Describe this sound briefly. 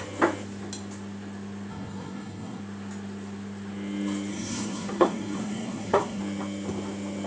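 Samsung WF80F5E0W4W front-loading washing machine washing a wet load.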